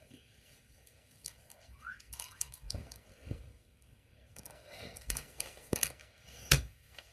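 Plastic and silicone fidget toys being handled and set down on a sheet of paper: scattered light taps, clicks and paper rustles, the sharpest tap about six and a half seconds in.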